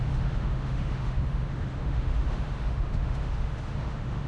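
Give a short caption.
Calm estuary water lapping gently at the sandy shoreline, over a low steady hum.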